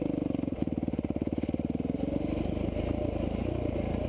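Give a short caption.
Dirt bike engine running under a rider's throttle on a rocky trail, its pitch rising and falling again and again as it is revved and eased off.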